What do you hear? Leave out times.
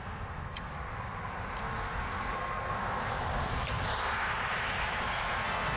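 Outdoor noise: a steady low rumble of wind on the microphone.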